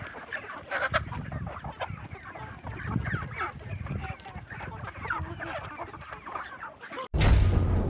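A flock of village chickens clucking and calling over one another as they crowd around their feed. The flock sound cuts off abruptly near the end, and a louder, different sound starts just after.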